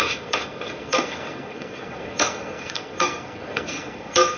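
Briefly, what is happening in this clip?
A spatula knocking and scraping against a stainless-steel frying pan as leek fondue is scraped out of it: about ten sharp, irregular knocks, some leaving a brief metallic ring.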